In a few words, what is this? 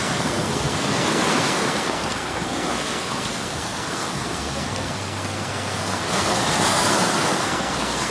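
sea waves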